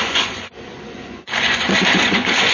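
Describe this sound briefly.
Crinkly Doritos chip bag rustling as a hand digs into it.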